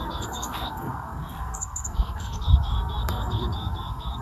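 Small birds chirping in quick repeated short notes, over a low rumble, with a single faint sharp click about three seconds in.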